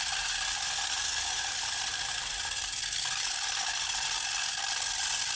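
Orbeez water beads sizzling steadily as they skitter across a hot aluminium pan, riding on their own steam (the Leidenfrost effect).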